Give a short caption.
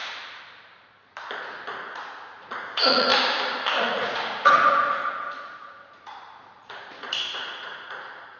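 Table tennis ball clicking off paddles and the table in rallies, the clicks coming in irregular runs with short pauses between points, each trailing off in a short reverberant ring.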